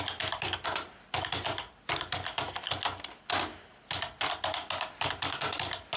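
Computer keyboard typing: quick runs of key clicks with short pauses between them, stopping shortly before the end.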